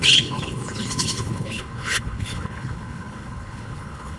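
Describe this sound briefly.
A goat bleating.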